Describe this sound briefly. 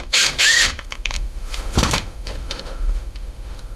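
Cordless ratchet and socket on the bolt of the air-conditioning pipe fitting on a condenser: a series of sharp clicks and knocks.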